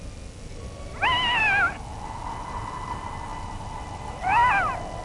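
Harp seal whitecoat pup, newly left by its mother, crying twice. Each call lasts over half a second and rises, then falls, in pitch.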